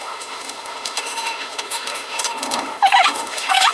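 Small sharp clicks and light plastic-and-metal handling noise from laptop parts being worked loose by hand during disassembly, with two louder, brief scraping rustles near the end.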